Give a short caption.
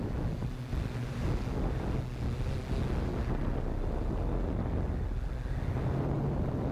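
Yuneec Q500 quadcopter's electric motors and propellers running in flight, a steady low hum under heavy wind noise on the drone's on-board microphone.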